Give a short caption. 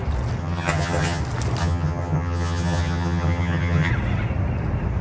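A hooked catfish splashing and thrashing at the water's surface as it is reeled in to the riverbank.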